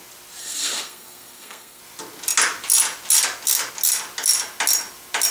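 Socket ratchet wrench clicking in short runs, about two to three a second, as it tightens the mounting bolts of a table saw fence guide rail in the final crank down.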